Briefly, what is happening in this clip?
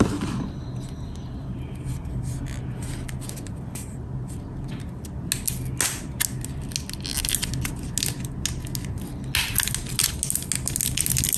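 A small cardboard box handled and opened and a roll of mouth tape taken out.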